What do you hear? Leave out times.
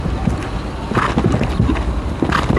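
Hoofbeats of a horse cantering on a sand arena and jumping a fence, a run of short irregular thuds.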